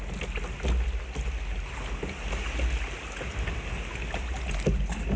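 Water splashing and lapping around a kayak as it is paddled, with many small irregular splashes and a steady low rumble of wind on the microphone.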